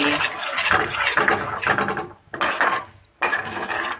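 Hot water poured into a steel pot of porridge for about the first two seconds, then a metal spoon stirring and scraping against the pot in short strokes with a few clinks.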